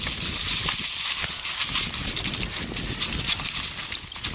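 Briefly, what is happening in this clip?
Downhill mountain bike at speed: a steady rattle and crunch of tyres and frame over gravel and rock, with wind rushing over the microphone.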